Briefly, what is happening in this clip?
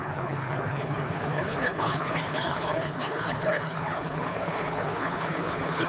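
Hydro 350 class racing hydroplanes running at speed across the water, heard from shore as a steady engine drone.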